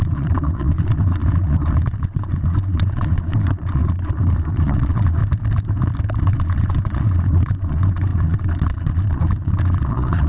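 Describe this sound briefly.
Mountain bike ridden over a rough dirt trail, heard from a camera mounted on the bike: a loud steady rumble with many quick clicks and rattles as the bike jolts over the ground.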